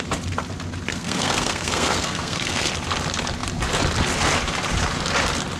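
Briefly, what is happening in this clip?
Fiberglass insulation being pulled out of a ceiling opening and stuffed into a plastic trash bag.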